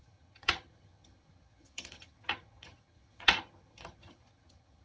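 Several irregular sharp clicks and taps from small objects being handled and set down on a hard surface, the loudest about three and a half seconds in.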